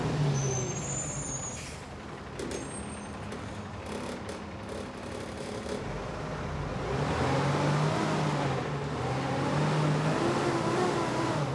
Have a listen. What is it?
Sound effects > Vehicles
Camion recolector de basura en la noche, grabado en barrio arguello. Use MKH416 y SoundDevices mixpre3 ----------------------------------------------------------------------------------------------------------------------- Garbage truck at night, passing through the Argüello neighborhood (cordoba, argentina). I used the MKH416 and SoundDevices Mixpre3.